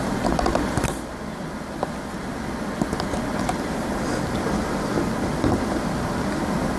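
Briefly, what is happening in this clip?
Steady low room noise with a few sharp clicks and light knocks.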